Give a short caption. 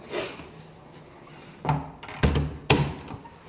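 A door being shut in a small room.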